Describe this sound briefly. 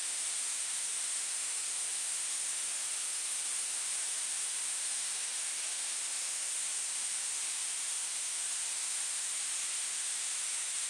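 Multi-tiered waterfall cascading over terraced rock tiers: a loud, unbroken rush of falling and splashing water, steady throughout.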